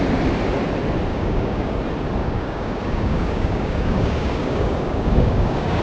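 Ocean surf breaking and washing up the beach in a steady wash, with wind rumbling on the microphone.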